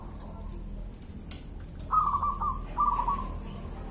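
Caged zebra doves (perkutut) cooing: short phrases of quick, evenly spaced notes, one tailing off at the start and two more about two and three seconds in.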